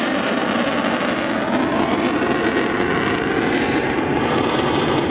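Loud, steady jet noise from an F-22 Raptor's twin turbofan engines as the fighter flies overhead, with a faint tone that shifts slowly in pitch.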